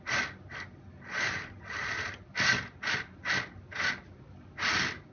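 The electric motors and plastic tracks of a Kyosho Blizzard RC snowcat run in about nine short bursts as the transmitter stick is worked, each burst a brief scraping rush. This is a test of a newly installed Sabertooth 2x12 dual-motor ESC.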